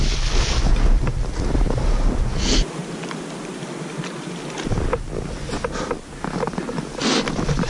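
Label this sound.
wind noise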